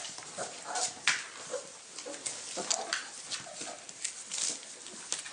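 A litter of young puppies squeaking and whimpering in short high yips, over frequent little clicks and scuffles as they move about.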